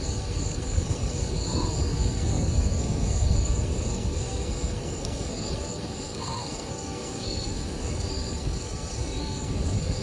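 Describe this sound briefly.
Night bush ambience: insects trill steadily in a fast, high, even pulsing.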